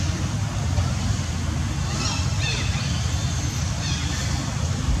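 Steady low outdoor rumble, with a few faint, short high chirps about two and four seconds in.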